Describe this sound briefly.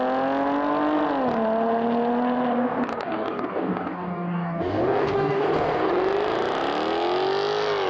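Supercharged Jaguar F-Type engine accelerating hard.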